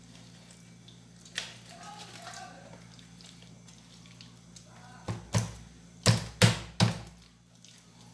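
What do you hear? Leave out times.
Large kitchen knife cutting up a raw chicken on a wooden cutting board.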